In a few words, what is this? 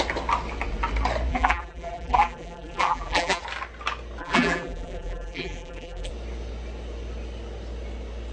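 spice shaker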